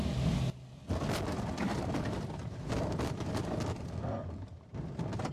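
Motorglider rolling out on a rough grass field with its engine stopped: a steady rumble from the wheel and airframe with many knocks and bumps, fading as it slows near the end.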